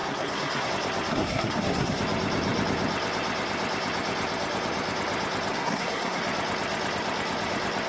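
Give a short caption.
15 HP three-phase electric air compressor running steadily, its electric motor driving the belt-driven piston pump.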